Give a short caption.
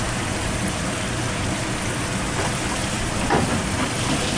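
Knife scraping the slime off a split eel on a plastic cutting board: a few short sharp knocks and scrapes over a steady kitchen hiss.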